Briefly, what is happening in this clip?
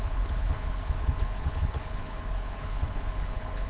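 Steady background noise of a desk recording setup: a low rumble with irregular soft low thumps, a faint steady two-tone electrical whine, and a few faint clicks.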